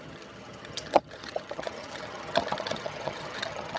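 Bicycle knocking and rattling over uneven ground: one sharp knock about a second in, then a run of irregular clicks and rattles.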